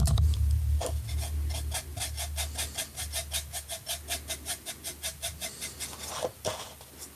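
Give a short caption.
A small paintbrush mixing acrylic paint on the base of a paper cup.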